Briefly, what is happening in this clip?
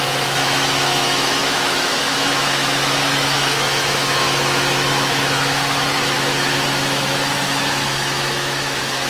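Vintage Hoover Caddy upright vacuum cleaner running steadily as it is pushed back and forth over carpet: a constant motor hum over a rush of air. The hum wavers briefly a few times.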